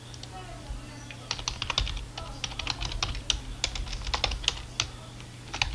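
Typing on a computer keyboard: a quick run of key clicks that starts about a second in and goes on with brief pauses, over a faint steady low hum.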